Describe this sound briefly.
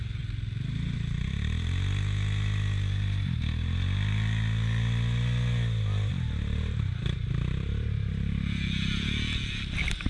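Beta RR 200 two-stroke enduro motorcycle engine revving up and down as it is ridden over rough, rutted ground.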